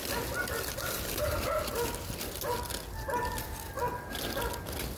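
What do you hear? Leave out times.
Hand digging and brushing through loose forest soil and dead leaves: soft, scattered rustling and scraping.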